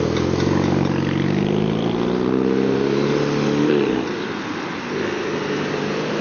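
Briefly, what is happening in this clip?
Twin-charged Audi A1 1.4 TFSI four-cylinder running through a full aftermarket exhaust as the car accelerates away. The exhaust note climbs in pitch and falls back at each of several gear changes.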